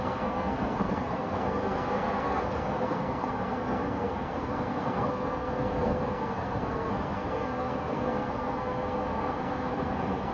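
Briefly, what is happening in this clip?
Running sound inside a JR East 209 series 2200-subseries electric train between stations: steady wheel-on-rail noise with a faint electric motor whine whose pitch shifts as the train runs.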